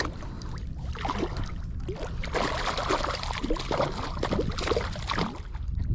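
Water splashing and sloshing at a fishing kayak in irregular bursts, while a hooked jack crevalle is fought alongside.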